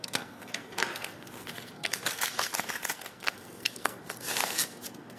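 A flexible powder packet crinkling and crackling as it is handled and torn open over a mixing bowl: a dense, irregular run of sharp crackles.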